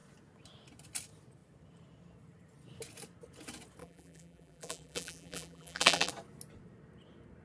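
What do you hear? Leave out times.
Scattered clicks, taps and light rattles of small metal parts being handled on an old hand-cranked sewing machine and its wooden base.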